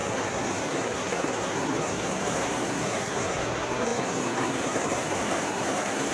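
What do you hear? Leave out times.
Motorcycle riding with wind rushing hard over the camera's microphone, the engine's drone faint underneath the rush.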